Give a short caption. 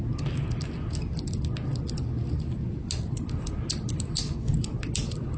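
Sharp, irregular metallic clicks and ticks of a lock pick working the pin stacks of a small Lockwood pin-tumbler padlock held under tension, with no pin setting. A steady low hum runs underneath.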